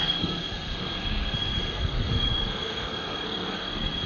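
Pressure washer running, with a steady high whine over the hiss and splatter of the water jet hitting a riding mower's deck.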